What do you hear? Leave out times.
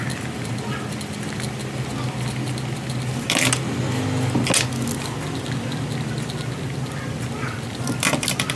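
Handwriting with a pen on a paper notes sheet: faint scratching with scattered sharp clicks and taps of the pen.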